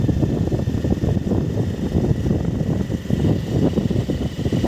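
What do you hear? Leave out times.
Wind buffeting the microphone of a moving motorcycle, loud and gusty, over the engine and road noise.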